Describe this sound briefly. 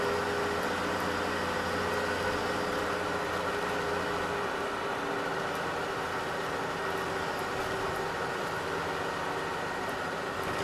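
1949 Bedford OB coach's six-cylinder petrol engine and drivetrain, heard from the cab.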